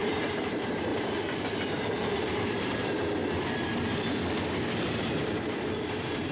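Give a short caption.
Freight train of covered hoppers and tank cars rolling past at close range: a steady rumble of steel wheels on the rails, with a faint high ringing over it.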